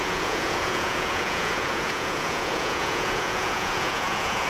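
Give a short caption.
Boeing 787-9 jet engines at takeoff power.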